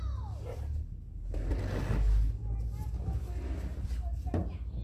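A snow brush sweeping packed snow off a car's roof and windshield, one swish of about a second, followed by two sharp knocks, over a steady low rumble. A man's call trails off at the start and faint voices come and go.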